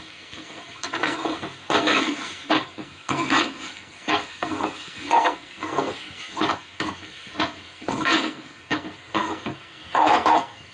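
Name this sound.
spatula stirring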